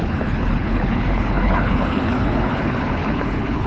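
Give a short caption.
Wind rumbling on the microphone over steady outdoor background noise.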